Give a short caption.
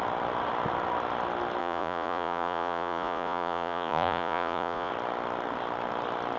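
Vehicle engine idling steadily.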